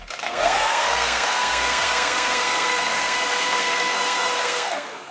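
Hand-held hair dryer switched on, its motor whine rising to a steady pitch and blowing steadily for about four seconds. It is then switched off and winds down near the end.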